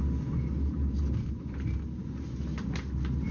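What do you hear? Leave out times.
A 71-134K (LM-99K) tram running along its track: a steady low rumble with frequent sharp clicks and knocks, and a faint steady tone.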